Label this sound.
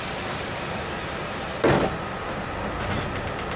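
bus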